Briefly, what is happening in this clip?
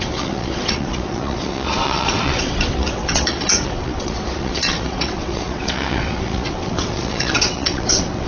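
Spoon and fork clinking and scraping against a ceramic bowl and a glass bowl as instant noodles are eaten in a hurry: scattered light clicks.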